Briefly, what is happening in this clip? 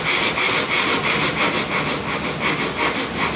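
Breath of fire.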